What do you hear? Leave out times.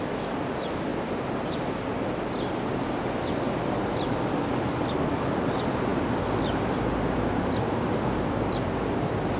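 Steady outdoor wash of surf and wind.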